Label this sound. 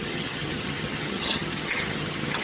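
cookware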